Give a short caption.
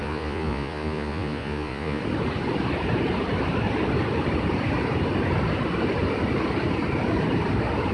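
Water rushing over a dam's curved weir in a steady, unbroken wash of sound, heaviest in the low end.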